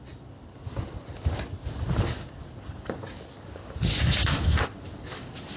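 Textbook pages being turned and rustled by hand, with a louder rustle of paper about three and a half seconds in.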